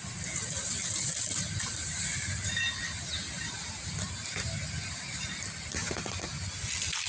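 Rustling and light crackling in grass and dry fallen leaves, with a cluster of sharper crackles near the end, over a steady low rumble.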